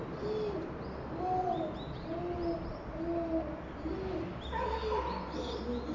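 A chimpanzee giving a steady series of short hoots, a little over one a second, each rising and falling in pitch, with faint high chirps above.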